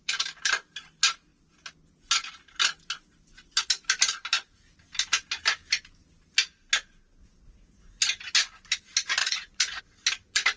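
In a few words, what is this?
clacking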